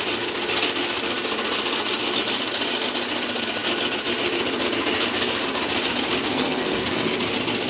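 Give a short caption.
Geared, electric-motor chaff cutter running steadily while chopping green fodder, its blades giving a fast, even clatter over the hum of the drive.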